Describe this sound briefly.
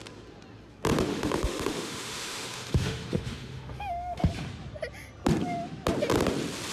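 Aerial firework shells bursting in the sky.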